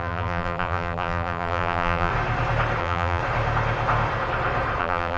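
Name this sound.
tractor engine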